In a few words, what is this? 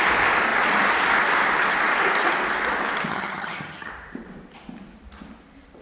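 applause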